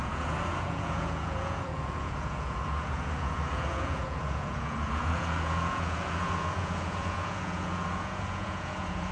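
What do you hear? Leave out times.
Diesel engines of bulldozers and dump trucks working an earthmoving site.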